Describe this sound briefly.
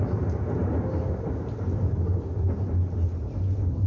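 Thunder from a close lightning strike.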